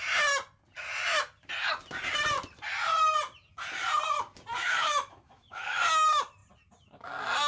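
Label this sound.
chicken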